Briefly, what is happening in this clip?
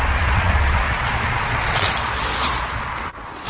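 A knife cutting a clump of chicken-of-the-woods shelf fungus from the base of a dead tree while it is pulled free by hand, with handling rustle.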